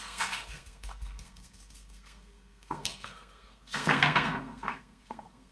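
Short bursts of scratchy rustling and scraping with small clicks, the loudest a little after three and a half seconds in.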